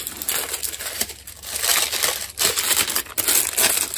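Clear plastic bag crinkling in irregular rustles as a metal mounting plate is pulled out of it, louder from about two seconds in.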